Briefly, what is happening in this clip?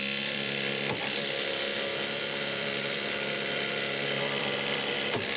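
Cordless impact wrench hammering steadily as it drives the screw of a ball joint press, forcing a new ball joint up into a lower control arm.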